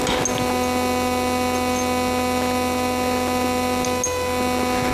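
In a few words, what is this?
hum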